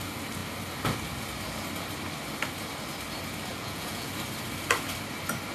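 Tableware at a meal: fork and chopsticks knocking lightly against plates and bowls, four short separate clicks, the first about half a second in and the sharpest about four and a half seconds in, over a steady room hum.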